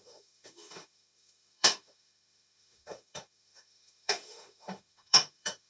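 Metal ladle clinking and scraping against a metal cooking pot while leafy greens are stirred: about a dozen uneven knocks, the loudest about one and a half seconds in and again near the end. A faint steady high hiss runs underneath.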